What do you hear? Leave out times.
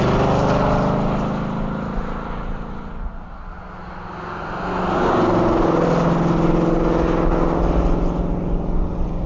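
Ford Mustang's 5.0-litre V8 engine and exhaust under way.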